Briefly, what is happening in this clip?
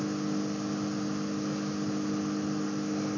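Steady electrical hum with several fixed tones over a constant hiss, from the recording's background noise.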